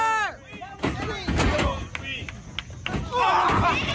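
A wrestler's body slamming onto the wrestling ring's canvas: one loud, booming thud about one and a half seconds in, with a few lighter knocks around it. There are shouted voices at the start and near the end.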